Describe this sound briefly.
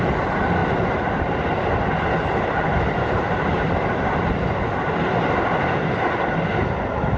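Keio Line electric train passing a level crossing: a rumble builds as it approaches.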